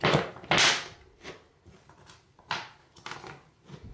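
Marble hexagon mosaic tile sheets clacking as they are set down and fitted together by hand, a handful of sharp, unevenly spaced knocks.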